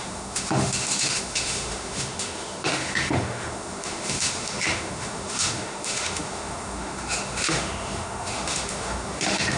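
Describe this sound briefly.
Cooking utensil clinking and knocking against a pot, a dozen or so short, irregular knocks.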